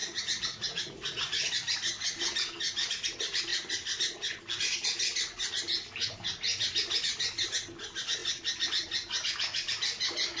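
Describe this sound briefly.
Caged sooty-headed bulbul calling.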